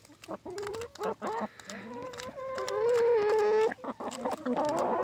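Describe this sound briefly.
Backyard hens clucking and calling.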